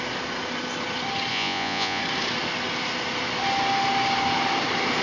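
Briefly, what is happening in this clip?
Distant passenger train hauled by a diesel-electric locomotive, approaching: a low, even rumble that grows steadily louder.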